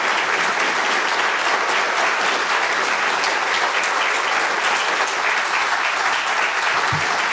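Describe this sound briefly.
Auditorium audience applauding steadily, a dense even clapping that starts at once as the speech ends and keeps going.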